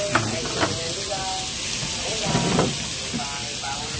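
Slices of pork belly sizzling on a tabletop grill pan: a steady frying hiss, with a few light clicks.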